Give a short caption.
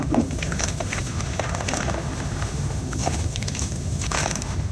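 Hands kneading and stirring crumbled red mud in a basin of water: the wet slurry squelches and sloshes with frequent small splats and pops, over a steady low background hum.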